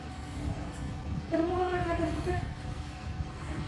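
Steady low hum of the room with a faint steady tone above it. A woman's voice sounds for about a second, starting about one and a half seconds in, too brief or unclear to make out words.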